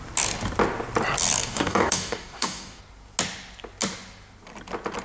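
Ratchet torque wrench and hand tools at work on cable connector screws: a scatter of sharp clicks and knocks, then a quick run of ratchet clicks near the end as the connector is tightened.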